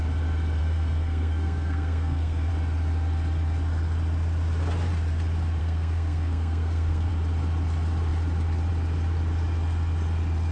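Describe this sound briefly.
A vehicle's engine and road noise: a steady low drone that holds unchanged throughout, with faint steady tones above it.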